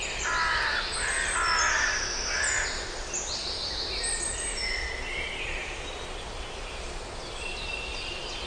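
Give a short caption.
Background ambience of many birds chirping and singing.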